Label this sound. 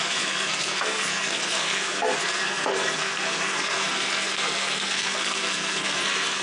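frying food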